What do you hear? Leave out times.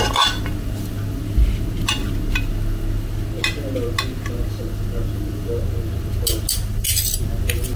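A metal fork clinking and scraping against a ceramic plate while cutting into grilled chicken kebab, in scattered sharp clicks.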